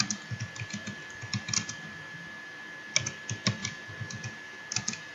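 Computer keyboard being typed on: short runs of key clicks with pauses between them.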